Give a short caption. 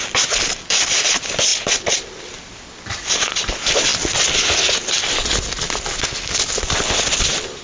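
Nitrile-gloved hands handling items close to the microphone in on-and-off stretches of crackly rustling with small clicks and taps.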